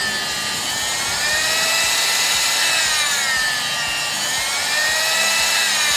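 Electric meat slicer running as cooked beef filet is pushed through its round blade, its whine rising and falling in pitch about every two and a half seconds.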